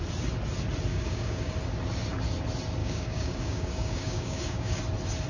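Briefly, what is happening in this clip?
Scotch-Brite abrasive pad scrubbing gray primer off a truck's sheet-metal body, in a run of repeated rubbing strokes. A faint steady tone hums underneath.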